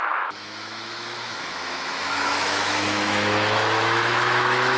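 A rush of car noise cuts off abruptly about half a second in. Then the Mercedes-AMG CLA 45 Shooting Brake's turbocharged four-cylinder engine is heard accelerating, its note rising steadily in pitch and growing louder.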